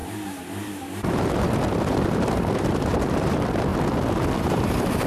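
Loud, steady rushing of wind and road noise in a moving car, starting abruptly about one and a half seconds in. Before it, a pitched sound rises and falls several times.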